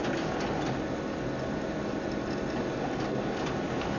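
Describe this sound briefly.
Office multifunction copier running a one-page print job: a steady mechanical whir with a few clicks.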